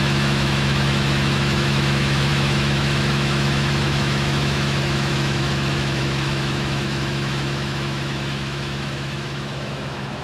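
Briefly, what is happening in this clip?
Steady aircraft engine drone with an even rushing noise, holding one pitch throughout.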